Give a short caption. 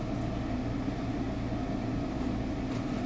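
Inside a SEPTA Market-Frankford Line M-4 car standing at an elevated station: a steady hum from the car's equipment.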